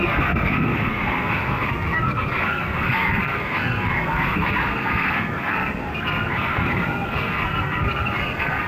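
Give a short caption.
A large colony of burrowing parrots calling continuously, a dense chorus of harsh screeching calls over a low rumble.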